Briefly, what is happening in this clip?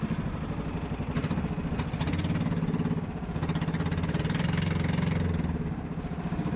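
Small outrigger fishing boat's engine running steadily under way, a low, even drone.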